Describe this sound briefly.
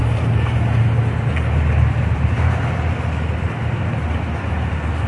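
Twin outboard motors on a centre-console boat running at low speed, a steady low rumble that eases slightly as the boat moves off.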